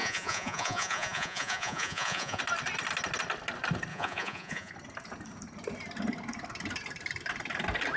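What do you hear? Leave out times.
The Beast wooden roller coaster train climbing its chain lift hill, the anti-rollback clicking fast and steady.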